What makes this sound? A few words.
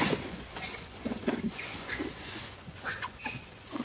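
monkey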